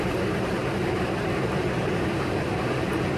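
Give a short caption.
Semi-truck diesel engine idling, a steady low drone that holds even throughout, heard from inside a truck cab.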